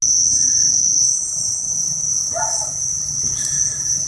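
A steady, high-pitched chorus of crickets chirring without a break.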